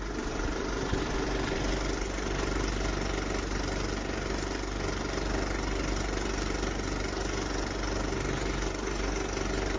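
A machine running steadily with a fast, even rattle, unchanging throughout.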